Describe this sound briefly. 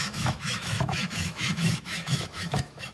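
Farrier's rasp filing the horse's hoof wall in short strokes in quick succession, taking back the part of the foot that sticks out past a freshly nailed-on urethane shoe.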